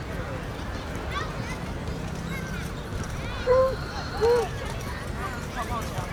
Erchong Floodway, New Taipei City - Holiday in the Park
Dog, kids, basketball, Aircraft flying through, Rode NT4+Zoom H4n
New Taipei City, Taiwan, 12 February 2012